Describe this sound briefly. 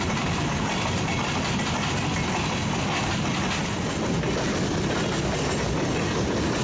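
Long freight train of covered hopper cars rolling past, its steel wheels running over the rails in a steady, loud rumble.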